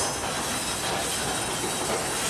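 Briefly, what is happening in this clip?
Train cars rolling past on the rails: a steady rush of wheel and rail noise.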